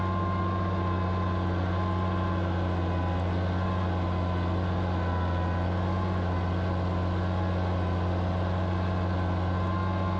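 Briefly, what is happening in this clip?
Oliver 77 tractor's six-cylinder engine working under load pulling a plow.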